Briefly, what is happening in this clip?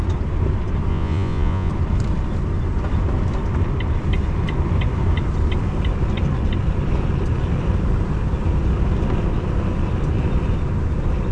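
Steady low rumble inside a Volvo truck's cab at highway speed: engine and tyres running on a wet road.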